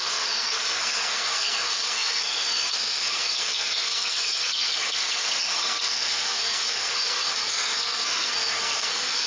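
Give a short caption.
Graphite pencil scratching on paper in short, quick strokes, in clustered runs, over a steady high-pitched, finely pulsing whine.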